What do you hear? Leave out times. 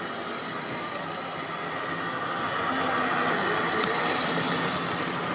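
Tri-ang or Lima model trains running on track: a steady whirring of small electric motors and wheels on rail, with faint clicks.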